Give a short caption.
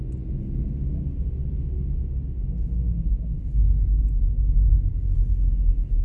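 Faun Variopress rear-loading garbage truck's diesel engine running with a steady low rumble, with a few sharp knocks and clatters as a wheelie bin is handled at the rear.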